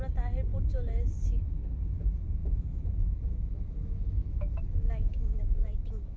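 Low, steady rumble of a car moving along a road, heard from inside. Voices come in briefly in the first second and again near the end.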